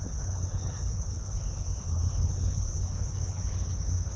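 Steady high-pitched chorus of insects trilling, with a low steady rumble underneath.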